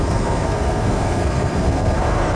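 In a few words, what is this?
rumble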